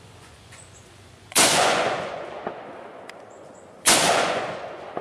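Two shots from an M14 rifle in 7.62x51mm (.308), about two and a half seconds apart. Each sets off a long echo that fades over about two seconds.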